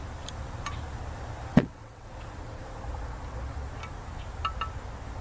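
Scattered light metallic clicks and ticks as small VTEC parts are taken out of a Honda F22B1 cylinder head, with a sharper knock about one and a half seconds in and another at the very end.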